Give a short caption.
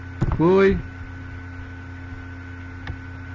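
Steady electrical mains hum on the recording.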